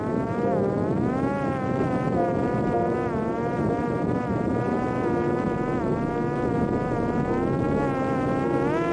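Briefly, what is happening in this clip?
Buzzing whine of a fixed-wing drone's electric motor and propeller in flight. The pitch wavers gently up and down.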